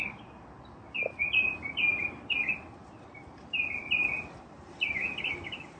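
Small birds chirping: short, quick chirps in clusters of two or three, repeating throughout, over a faint steady outdoor hiss.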